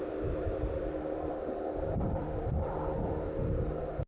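Low rumbling background noise with a faint steady hum and a few soft low thumps, the clearest about two seconds in and again near three seconds.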